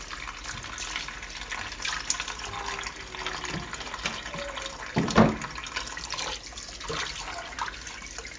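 Kitchen faucet running a thin steady stream into a bowl of water in a stainless steel sink, with continuous trickling and splashing. A single louder knock or splash about five seconds in.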